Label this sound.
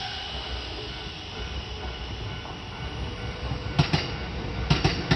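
train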